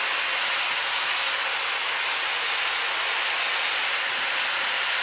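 Steady hiss of cockpit noise inside an L-39 Albatros jet trainer in flight, from its turbofan engine and the air rushing past the canopy.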